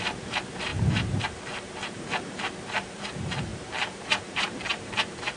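Value knob of a Roland VR-1HD streaming mixer being turned through menu settings: faint detent clicks, about three a second, with two soft low thuds about a second and three seconds in.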